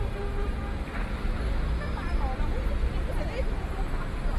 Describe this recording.
Traffic Sound, Ambulance warning sound, Binaural recording, Zoom H6+ Soundman OKM II